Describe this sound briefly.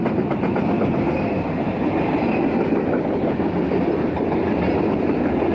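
Freight train cars passing close by: a loud, steady rumble of steel wheels on rail with rhythmic clickety-clack as the wheels cross rail joints.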